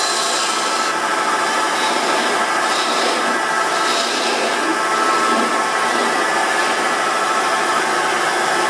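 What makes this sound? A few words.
wood lathe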